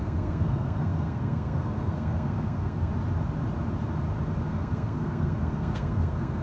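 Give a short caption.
Steady low roar of cabin noise inside a Boeing 777-200ER in flight.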